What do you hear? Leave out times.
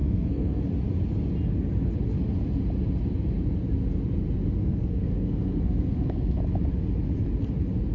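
Steady low drone of an Airbus A320-214's CFM56 turbofan engines, heard inside the cabin from a window seat beside the engine during descent on approach.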